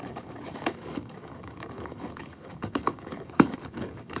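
Fingers handling a cardboard toy box while working a toy truck loose inside it: a string of irregular small clicks, taps and rustles, the sharpest about three and a half seconds in.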